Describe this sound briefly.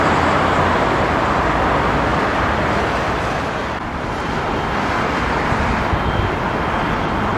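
Jet airliner engines.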